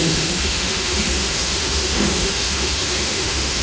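Steady hiss of steam from a 1908 Baldwin 4-4-0 narrow-gauge steam locomotive.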